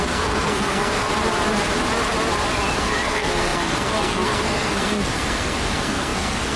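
Buckfast honeybees buzzing at the hive entrance as they fly in and out, a wavering hum that rises and falls in pitch as single bees pass close.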